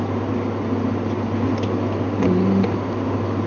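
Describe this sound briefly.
Steady low hum of background machinery, with a few faint clicks of a hand working the dishwasher door's plastic detergent dispenser.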